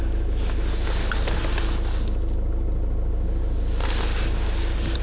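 Steady low hum of a car cabin with the engine idling, with a few faint rustles and ticks of clothing and movement.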